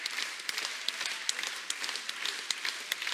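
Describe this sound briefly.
Audience applauding, with many individual sharp claps standing out.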